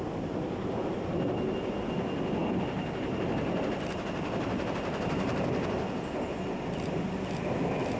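Train noise on the line: a steady rumble that swells now and then, with a faint high whine above it.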